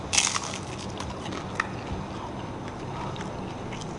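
A bite into a crisp, still-hot fried risol (a breaded, fried crêpe roll), with one loud crunch about half a second in, then a few soft clicks of chewing.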